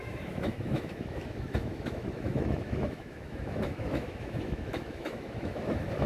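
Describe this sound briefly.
Class 805 unit 805002 passing and moving away.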